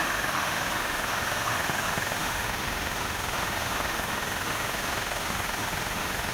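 Truck-mounted DJ sound system playing at close range, so loud that the recording overloads into a steady, distorted buzz with no clear tune.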